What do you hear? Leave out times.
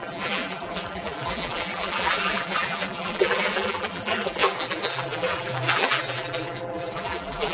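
Quarters clinking and clattering in a coin pusher arcade machine, as coins drop onto the playfield and are shoved against the piles: a busy, irregular run of metallic clinks.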